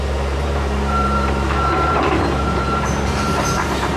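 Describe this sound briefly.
John Deere excavator's diesel engine running steadily while it works through a demolished wood-frame cottage.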